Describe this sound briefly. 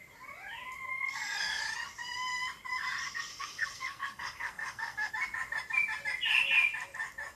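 Red junglefowl calling.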